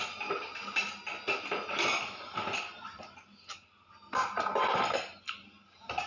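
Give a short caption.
Someone eating by hand: fingers pressing and scraping rice against a ceramic plate, with chewing and lip-smacking, in irregular clusters of small clicks and crackles.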